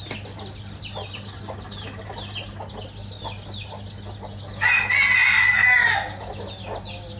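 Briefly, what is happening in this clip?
Chicks peeping continuously in short high chirps.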